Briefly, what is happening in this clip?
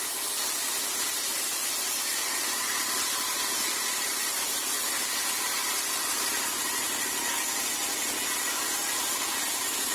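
Diesel-powered circular sawmill blade ripping a log lengthwise, a loud steady whine and hiss over the running engine.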